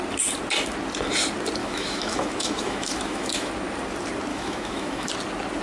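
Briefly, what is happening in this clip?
A person chewing and eating chicken and rice by hand: scattered wet mouth clicks and smacks.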